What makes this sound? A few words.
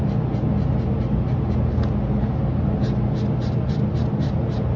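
marker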